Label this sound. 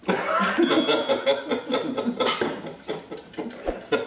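laughter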